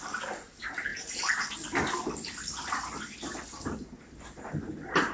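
Water from a sink spray hose running and splashing into a ceramic wash basin, coming and going unevenly, with a sharper knock about five seconds in.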